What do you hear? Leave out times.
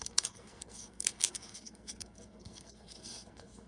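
Glossy baseball cards being thumbed and slid apart by hand from a stack, a string of irregular sharp clicks and snaps.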